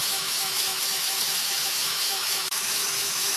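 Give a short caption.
Angle grinder fitted with a sanding disc running steadily, its motor whine constant while the abrasive hisses against a round wooden rail being sanded smooth.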